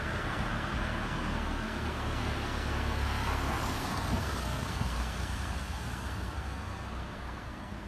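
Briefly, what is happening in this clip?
A motor vehicle passing in the street.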